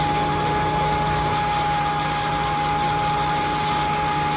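Steady whir of a small electric blower fan with a thin, unchanging whine: the battery-powered fan that keeps an inflatable T-rex costume inflated.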